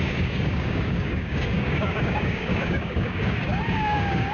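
Dragon-train roller coaster running, heard from a riding car: a steady rumble of the cars on the track mixed with wind on the microphone. Near the end a rider's long held cry rises and falls.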